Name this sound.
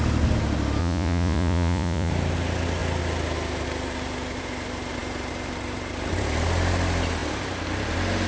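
vehicle engine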